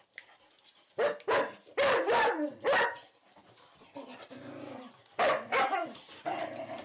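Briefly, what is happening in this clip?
Clumber spaniel barking loudly in quick bursts during rough play with the other dogs.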